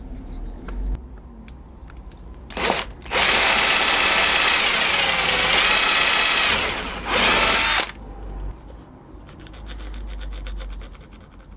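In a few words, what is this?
electric drill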